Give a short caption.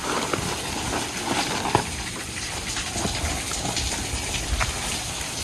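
Fabric car cover rustling as it is dragged back off the car's roof and hood, with a few small knocks.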